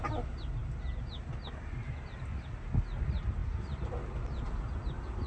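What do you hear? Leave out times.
Baby chicks peeping, a steady stream of short, high chirps that slide downward, with a few lower hen clucks and a steady low rumble underneath.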